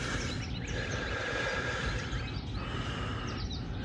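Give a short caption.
Outdoor ambience.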